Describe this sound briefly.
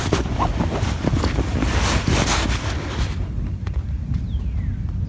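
Rustling of nylon stuff sacks and fabric as camping gear is handled.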